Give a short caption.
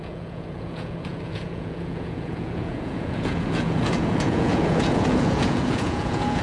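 An English Electric Class 50 diesel-electric locomotive and its train passing.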